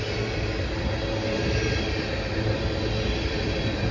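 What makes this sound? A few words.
freight train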